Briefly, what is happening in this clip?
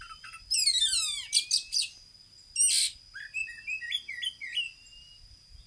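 Caged oriental magpie-robin (koci) singing: a long run of varied whistles, chirps and quick trills in short bursts.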